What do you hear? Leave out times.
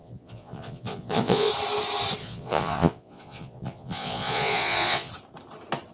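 Plastic parts of a robot vacuum being handled and clicked together.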